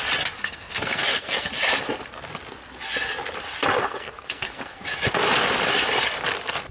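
Metal shovels scraping into dry, stony earth and tipping it into plastic buckets: a run of sharp scrapes and gravel clatters, a louder knock about three and a half seconds in, and a longer rush of pouring soil near the end.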